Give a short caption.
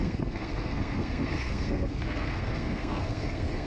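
Wind rushing over the camera microphone and knobby mountain-bike tyres rumbling on a dirt trail during a fast ride, with the bike knocking and rattling over bumps.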